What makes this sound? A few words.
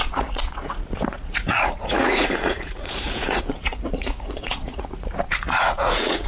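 chewing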